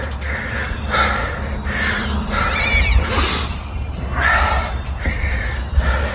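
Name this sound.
breathing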